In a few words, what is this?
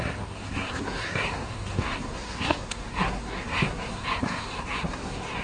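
dog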